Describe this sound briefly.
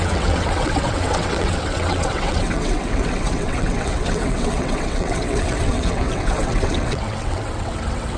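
Water trickling and gurgling down a small, partially frozen stream, a steady, even rush with no breaks.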